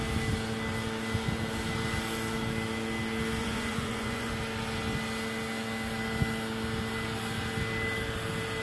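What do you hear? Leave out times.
Engine-powered backpack leaf blower running steadily, a constant drone with a thin high whine as it blows fallen leaves across a lawn.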